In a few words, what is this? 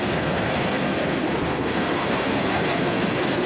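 freight train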